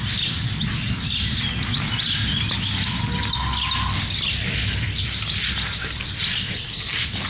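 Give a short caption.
Small songbirds chirping and singing throughout, many short high calls overlapping, over a low outdoor background hiss.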